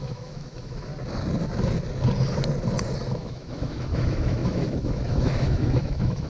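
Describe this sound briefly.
Dog sled moving fast over packed snow.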